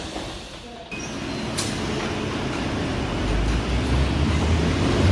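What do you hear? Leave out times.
London Underground 1972 tube stock trains: first one running at a distance.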